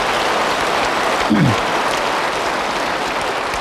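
Large audience applauding, a steady wash of clapping. A single brief voice sounds over it about one and a half seconds in.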